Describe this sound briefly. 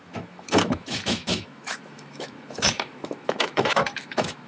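Wire coat hanger being worked into a car door's window gap.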